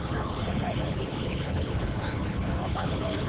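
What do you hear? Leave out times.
Steady roadside traffic rumble with a few faint voices of people in the background.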